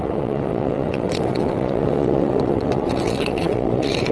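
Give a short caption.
Small knife scraping and prying mussels out of their shells on a wooden log, with a few sharp clicks and scrapes now and then. Under it, the steady rush of ocean surf.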